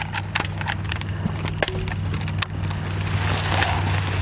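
A steady low hum with scattered sharp clicks and cracks, the loudest two coming about two seconds in. Near the end, a plastic tarp crinkles as someone pushes through it.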